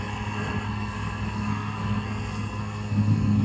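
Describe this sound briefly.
John Deere 4955 tractor's six-cylinder diesel engine running steadily under load as it pulls an air drill, a low even drone with a few brief thumps.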